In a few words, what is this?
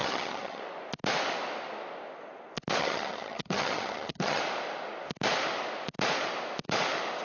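gunshot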